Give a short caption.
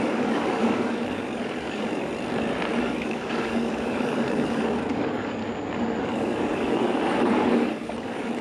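Mountain bike tyres rolling fast over a hard-packed gravel trail, with wind rushing over the microphone of a rider-mounted camera: a steady, loud rushing noise.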